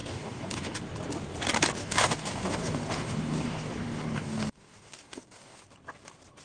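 Plastic cling film being pulled off its roll, torn and stretched over a plastic mixing bowl of dough, crinkling, loudest about one and a half seconds in. From about four and a half seconds in it drops to faint crackles and small taps as the film is smoothed onto the bowl's rim.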